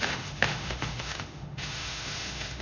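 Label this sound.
plastic wrap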